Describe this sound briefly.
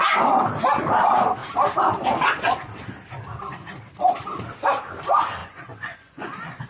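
Small dogs barking and yipping as they scuffle together.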